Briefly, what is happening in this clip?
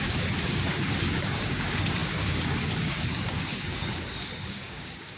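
Rain falling steadily on garden foliage, with a low rumble under the hiss.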